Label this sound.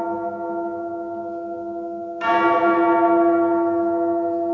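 church bell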